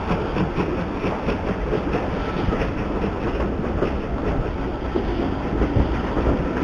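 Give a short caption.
Steam locomotive pulling away with a train.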